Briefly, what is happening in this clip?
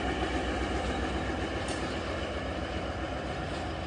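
Steam-hauled vintage passenger train moving past on the rails, its wheels and carriages clattering in a rapid rhythm.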